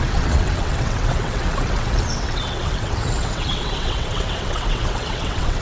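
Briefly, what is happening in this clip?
Running water of a stream or waterfall, a steady rushing flow, with short high chirps scattered over it throughout.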